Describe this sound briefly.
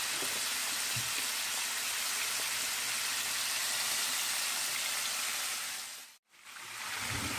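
Chicken wings in a flour coating deep-frying in a pot of hot oil: a steady, even sizzle, with a few faint knocks. The wings are being left untouched so the flour coating can set.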